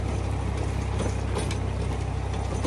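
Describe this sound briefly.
Same Deutz-Fahr 55 hp tractor's diesel engine running steadily under load while its rear-mounted rotary tiller churns through soil and weeds, with scattered knocks and clatter from the tiller.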